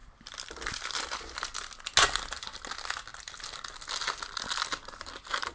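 Crinkling of a foil trading-card pack wrapper being handled and torn open, with one sharp, louder crackle about two seconds in.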